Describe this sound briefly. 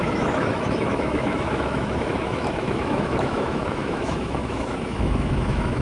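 Steady driving noise from a moving vehicle on a rough road, a mix of engine and tyre noise.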